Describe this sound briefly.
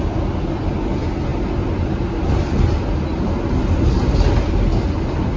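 Electric city bus riding, heard from inside the cabin: a steady road and tyre rumble with a low hum, and a few faint rattles.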